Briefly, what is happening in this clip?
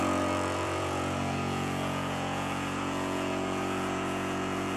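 An engine running continuously.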